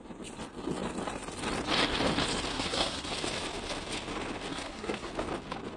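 Steady rushing noise of riding on a concrete road: wind on the microphone and road-bike tyres hissing on the rough surface, growing louder about a second in.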